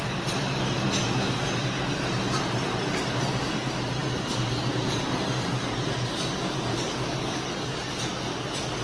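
New York City Subway IRT train running through an underground station: a loud, steady rumble of steel wheels on the rails, with light clicks as the wheels cross rail joints.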